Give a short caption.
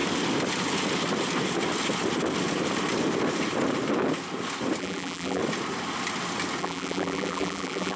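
Kubota rice combine harvester running as it cuts rice.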